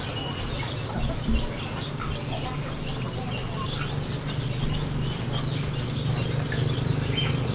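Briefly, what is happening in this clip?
Farmyard chickens.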